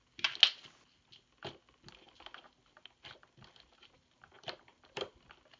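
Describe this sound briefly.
Hands kneading, stretching and pressing a soft butter slime made by mixing Play-Doh into slime, giving irregular sticky pops and clicks, some single and some in quick clusters.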